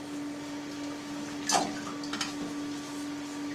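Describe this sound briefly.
Wet cheesecloth being folded and tucked over cheese curds in a plastic mould: a few short swishes and wet rustles.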